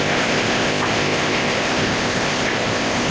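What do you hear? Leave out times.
Steady, even rush of a fast-flowing mountain stream running below.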